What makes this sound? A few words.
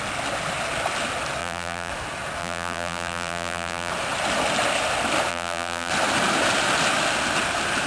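waves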